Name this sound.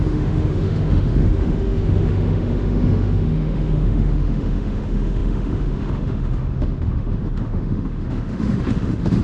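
engine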